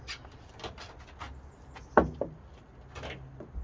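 Old rubber side seals being pulled and prised off a Mk3 Golf GTI's door: a run of short scrapes and rips, with one loud creak that falls in pitch about two seconds in.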